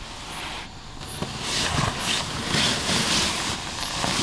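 Rustling and shuffling of a backpack and fabric being handled on a mattress, with a few soft knocks.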